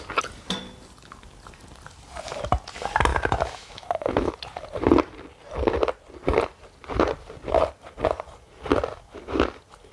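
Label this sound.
chewing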